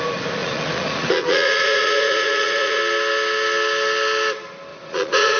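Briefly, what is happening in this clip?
Chime steam whistles on geared Shay and Climax steam locomotives blowing a run of long blasts.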